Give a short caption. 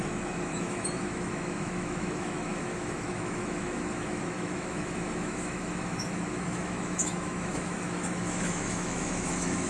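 Inside an MTR M-Train electric multiple unit, a steady hum runs throughout.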